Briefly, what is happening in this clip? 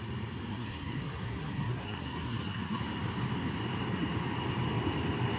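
Railway track maintenance machines, a multiple tie tamper and a ballast regulator, running along the line.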